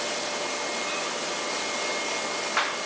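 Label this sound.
machinery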